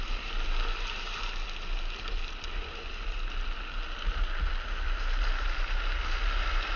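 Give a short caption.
Steady wind rush buffeting a helmet-mounted camera, mixed with the rolling roar of a speed trike's wheels on asphalt at downhill speed.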